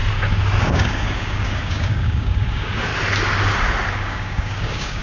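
Wind buffeting the microphone over the wash of sea water along a sailboat's hull under way, with a steady low rumble and a swell of hissing spray about three seconds in. A single knock sounds about a second in.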